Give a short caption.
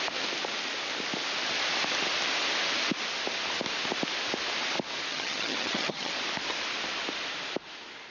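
Heavy rain pouring through a leafy forest canopy.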